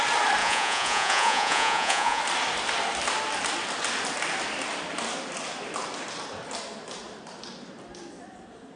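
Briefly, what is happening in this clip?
Concert-hall audience applauding after the duet, a dense spread of hand claps with voices calling out in the crowd.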